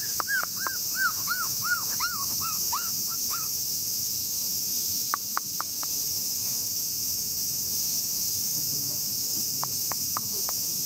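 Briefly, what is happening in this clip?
Outdoor ambience: a steady high-pitched hiss throughout.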